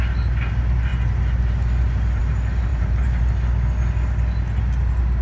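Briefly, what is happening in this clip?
Tugboat diesel engine running with a steady low rumble as it works a barge.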